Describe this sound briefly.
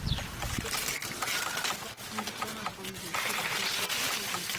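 Dry split reed strips clicking, snapping and rustling as they are handled and woven by hand into a reed mat, with sharp clicks scattered throughout.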